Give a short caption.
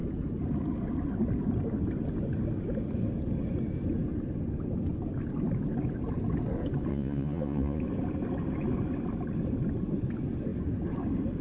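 Muffled underwater ambience heard by a submerged microphone: a steady low rumble, with faint higher tones drifting in and out.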